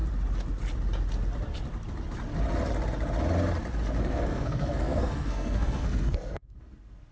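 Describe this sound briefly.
Steady low motor rumble with rushing wind noise on the microphone, as from a moving vehicle or boat.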